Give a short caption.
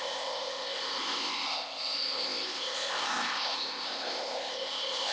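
Align T-Rex 700 radio-controlled helicopter in flight, its motor and rotor note rising and falling in pitch as it manoeuvres.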